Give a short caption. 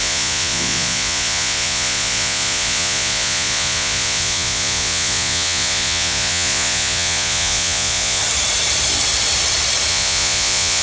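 A steady, high hiss with no words, its source not shown.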